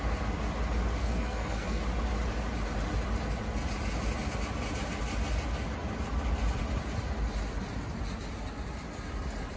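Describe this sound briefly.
Slow freight train passing: the wheels of a tank car and boxcars rolling over the rails, with the low rumble of the lead pair of EMD GP38-2 diesel locomotives running as they pull away. The sound is a steady, heavy rumble.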